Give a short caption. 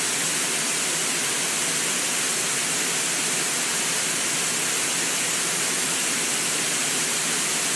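River water pouring over a low waterfall: a steady, unbroken rushing hiss.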